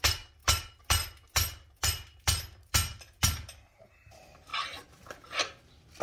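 An orange mallet strikes the seized, heated exhaust brake's lever again and again to break the stuck shaft loose, with about nine sharp blows at roughly two to three a second. After that come softer, irregular knocks and clinks of metal.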